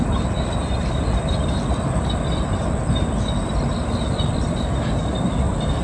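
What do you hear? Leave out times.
Steady low rumble of distant traffic, with a faint, high pulsing tone over it.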